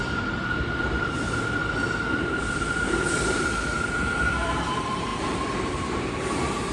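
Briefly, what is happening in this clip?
R160 New York City subway train approaching and pulling into an underground station, a steady rumble with a high whine that slowly rises in pitch and grows louder.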